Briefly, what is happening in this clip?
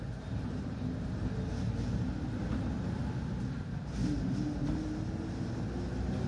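Heard from inside a moving city bus: the diesel engine and road rumble run steadily, the engine pitch rising and falling several times as the bus speeds up and changes gear.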